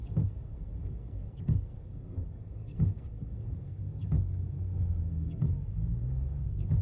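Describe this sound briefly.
A car driving steadily, with a continuous low rumble of engine and road noise.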